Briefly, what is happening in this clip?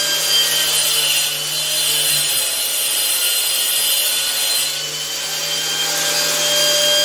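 Angle grinder with a masonry-cutting disc cutting into a ceramic-tiled concrete wall: a steady motor whine over grinding noise.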